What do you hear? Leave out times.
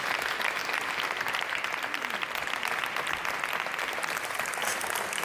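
Audience applause.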